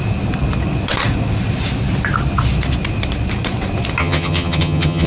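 Lipstick tubes being uncapped and handled: a sharp click about a second in, then a run of small clicks and ticks as the cases are opened and the lipsticks twisted up. A steady low hum sits underneath.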